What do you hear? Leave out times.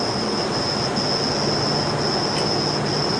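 A cricket trilling.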